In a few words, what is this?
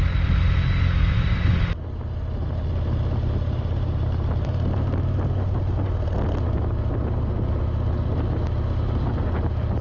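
motorcycle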